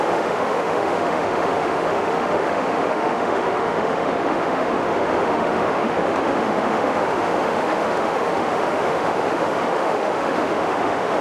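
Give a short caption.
Steady wind and tyre rush picked up by a camera mounted on the roof of a moving car: an even, unbroken hiss with no engine note standing out.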